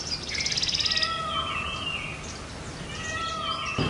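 Wild birds calling in forest: a short, arching, meow-like call repeated about every two seconds, with a fast high trill in the first second and a few short chirps.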